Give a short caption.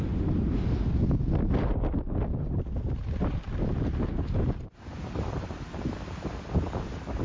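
Strong, gusty storm wind buffeting the microphone.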